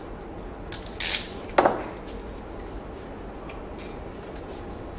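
A utility knife slitting open a sealed plastic antenna bag: a short hissing rustle of plastic about a second in, with two sharp clicks, the second ringing briefly.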